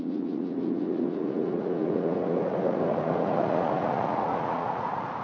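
A rushing swell of noise, like an edited transition effect, growing slowly louder and higher for several seconds, then fading out.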